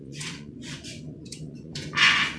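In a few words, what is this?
scraper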